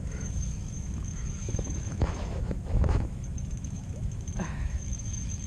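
Steady low wind rumble on the microphone, with a faint steady high whine and two short knocks, about one and a half and two and a half seconds in.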